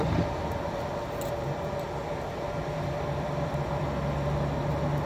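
Steady mechanical hum, like a running engine or air-conditioning fan, with a constant low drone and a steady mid-pitched tone. A few faint light clicks come from a hex key being fitted to the padlock.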